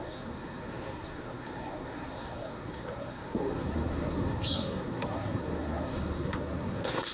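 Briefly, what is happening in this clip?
Birds chirping and cooing faintly in the background.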